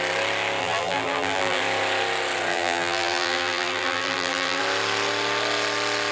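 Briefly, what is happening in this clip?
Cadillac V8 of an old International pickup mud truck running hard at high revs under load in deep mud, its pitch wavering up and down.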